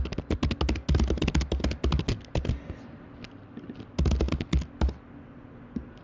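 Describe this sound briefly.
Typing on a computer keyboard: rapid keystrokes in three runs, with short pauses between them.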